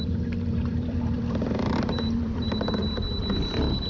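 Electric bow-mounted trolling motor of a fishing kayak running with a steady whine, which stops about three seconds in. A few clicks and knocks of handling follow near the end.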